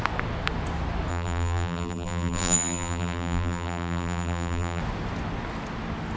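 Steady low rumble of city traffic, with one sharp metallic clink that rings briefly about two and a half seconds in.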